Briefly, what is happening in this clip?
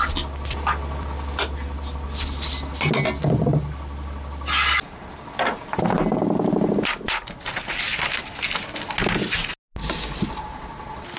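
Workshop handling noises: scattered knocks and light metal clinks as a hand saw is lifted out of a cast-iron bench vise and set on a wooden bench.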